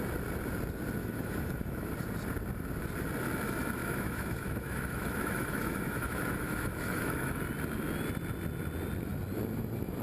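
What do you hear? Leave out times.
Electric motor and propeller of a GWS Slow Stick RC airplane running steadily, heard from a camera on the airframe, with wind rushing over the microphone.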